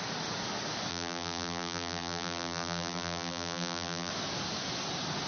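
Loud, steady rush of stream water.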